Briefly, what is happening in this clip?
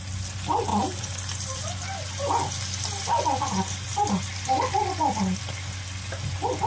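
Diced potatoes frying in hot oil in a stainless-steel pan, a steady sizzling hiss.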